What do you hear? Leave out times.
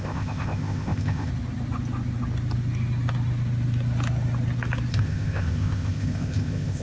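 A marker pen scratching across a small paper card in quick short strokes.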